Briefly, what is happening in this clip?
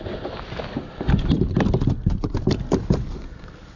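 Knocks and bumps against a plastic sit-on-top kayak, with rustling of a rain jacket, as a kayak angler handles gear to get out a fish-tagging kit.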